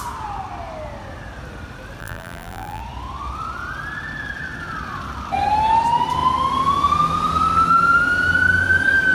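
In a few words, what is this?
fire engine siren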